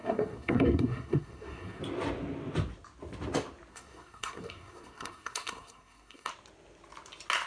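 Scattered clicks, knocks and rustles of hair straighteners and their cord being fetched and handled, with a louder thump about a second in.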